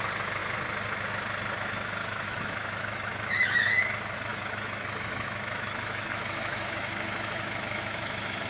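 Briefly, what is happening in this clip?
John Deere 482C forklift's diesel engine running steadily at idle.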